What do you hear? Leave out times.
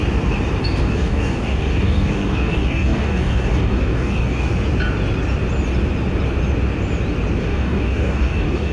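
Steady low rumble of distant city traffic.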